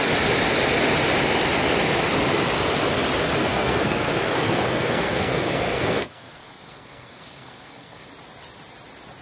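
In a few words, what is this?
stream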